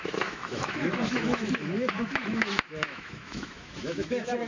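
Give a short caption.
Indistinct voices over the knocks and rustle of a handheld camera being carried on the move, with a low steady hum through the first part and several sharp knocks.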